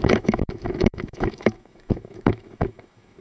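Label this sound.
footsteps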